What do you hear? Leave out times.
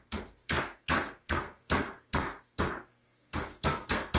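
A hammer striking the folded-over edge of a metal sheet on a wooden table, flattening the bend down into a smooth hem.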